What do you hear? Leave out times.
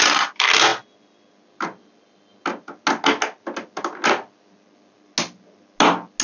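Small magnetic balls clicking and clattering as sheets of them are snapped onto one another and stacked, in sharp irregular clicks and quick rattling clusters.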